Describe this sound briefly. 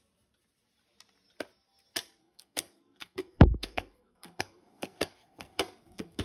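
Empty plastic water bottle squeezed and crinkled in the hands, giving an irregular string of sharp crackles and pops.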